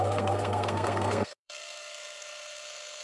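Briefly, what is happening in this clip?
A Bernina 1008 mechanical sewing machine stitching the towelling stitch at speed.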